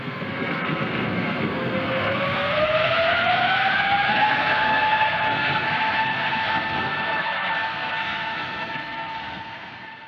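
Jet airliner engines spooling up: a steady rush with a whine that rises in pitch over a few seconds, then holds steady, fading out near the end.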